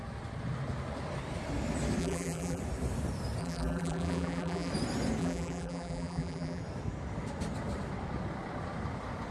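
Class 650 Regio-Shuttle diesel railcar pulling into the platform and slowing to a stop: low diesel rumble and wheel noise on the rails. In the middle, as it passes, there is a high squeal and a few clicks.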